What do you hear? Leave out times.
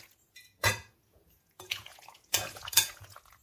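Metal utensils clinking and scraping against a glass mixing bowl while raw chicken cubes are stirred through an oily marinade. There are a few sharp clinks, with wet mixing sounds between them.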